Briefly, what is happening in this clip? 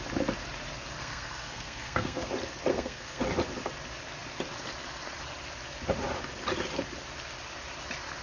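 Kangkong (water spinach) stir-frying in a pan over rendered pork fat: a steady sizzle, broken by irregular clacks and crackles as the greens are tossed.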